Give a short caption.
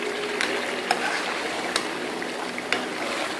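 Mutton curry bubbling and sizzling in a steel karahi as it is stirred, with a metal ladle clinking and scraping against the pan in a few sharp clicks.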